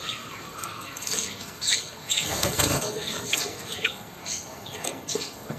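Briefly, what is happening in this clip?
Java sparrows fluttering about a wire cage: irregular short bursts of wingbeats and scuffling.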